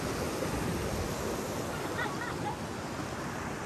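Rushing river water, a steady even noise that does not let up.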